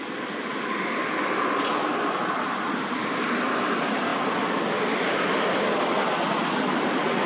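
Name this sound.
ambient noise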